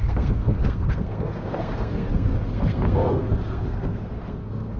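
Wind buffeting the microphone aboard an offshore fishing boat, over a steady low rumble, with a few light knocks.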